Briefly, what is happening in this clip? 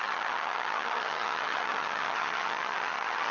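Steady, loud traffic noise from a busy multi-lane highway: tyre and engine noise of many cars and trucks blending into one even wash, with no single vehicle standing out.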